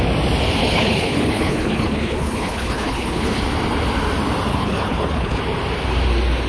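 Road traffic going by close at hand: a steady rush of tyre and engine noise, with wind on the microphone. A deeper rumble swells near the end as a car passes close.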